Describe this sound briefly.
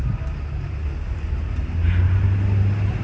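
A car driving past.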